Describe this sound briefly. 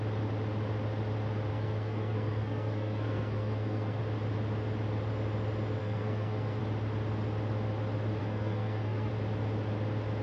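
Steady low drone of an idling vehicle engine, heard from inside a cab.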